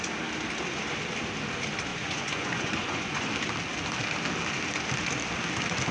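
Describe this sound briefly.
HO-scale model trains running on the layout's track: a steady rattling rush of small wheels on rails, full of fine clicks.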